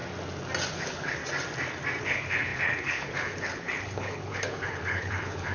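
A wooden spoon stirs and scrapes tomatoes frying in a steel pot, with a raspy sizzle that comes and goes with the strokes and a few sharp knocks of the spoon against the pot.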